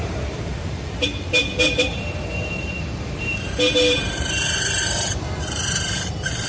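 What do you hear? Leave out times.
Roadside traffic rumble with vehicle horns.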